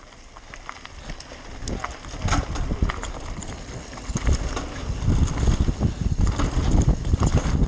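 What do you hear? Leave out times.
Mountain bike riding fast down a gravel and dirt trail: wind buffeting the helmet-camera microphone, tyres crunching over loose stones, and the bike rattling and knocking over rough ground.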